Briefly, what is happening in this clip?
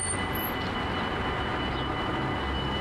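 Road traffic passing over a street level crossing.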